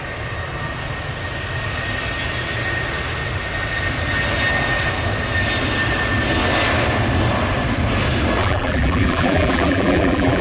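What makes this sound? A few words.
jet engine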